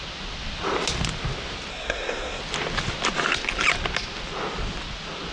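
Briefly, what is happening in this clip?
Airsoft gun shots.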